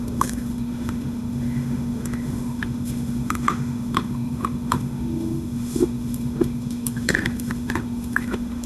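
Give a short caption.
Close-miked chewing of a white, chalky mouthful, with scattered sharp crunches and clicks.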